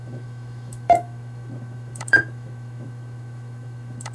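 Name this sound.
computer mouse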